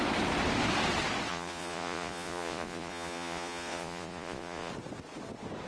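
Molten lava spattering and churning in Kilauea's Pu'u O'o vent: a steady rushing like surf that drops in level about one and a half seconds in, with faint crackles later. Wind buffets the microphone.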